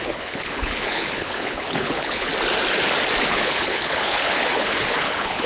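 Sea surf rushing and washing through the gaps between shoreline rocks. The rush swells about halfway through, and there are two small clicks, one at the start and one about half a second in.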